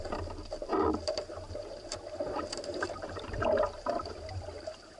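Underwater water noise picked up through a diver's camera housing, with louder bursts of bubbling and sloshing about a second in and again near four seconds. A faint steady high whine sits under it.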